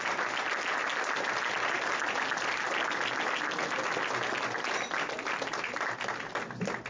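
A room full of people applauding, dense and steady, thinning out and dying away over the last couple of seconds.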